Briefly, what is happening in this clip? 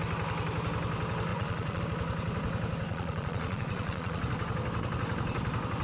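Two-wheel hand tractor's single-cylinder diesel engine running steadily with a knocking beat as it pulls its cage wheels through paddy mud.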